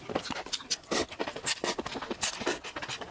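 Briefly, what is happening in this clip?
Close-miked slurping of soupy instant noodles, with wet chewing, in quick irregular bursts.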